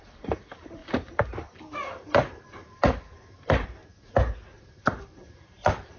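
Sharp knocks of stone striking stone, about a dozen in an uneven rhythm, the loudest ones roughly two-thirds of a second apart in the middle: a rock being knocked into place in a dry-stone retaining wall.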